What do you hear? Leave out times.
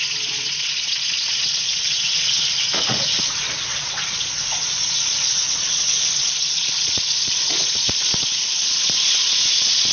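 Sliced chicken breast sizzling in hot oil with onions and garlic in a stainless steel wok: a steady frying hiss, with a wooden spatula now and then clicking and scraping against the pan as it stirs.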